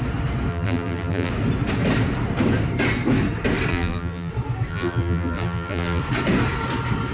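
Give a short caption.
Passenger coaches of a departing diesel-hauled train rolling past at low speed, wheels clicking over the rail joints with a steady low rumble.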